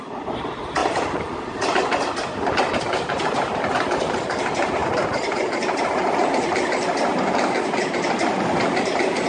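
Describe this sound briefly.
Mumbai suburban electric local train passing close by, its wheels clattering over the track.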